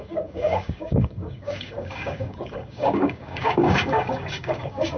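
Chickens clucking, with scattered knocks and a hard thump about a second in as a plastic bucket and clay water bowl are handled.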